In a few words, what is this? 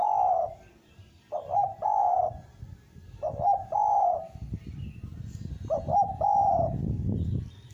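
dove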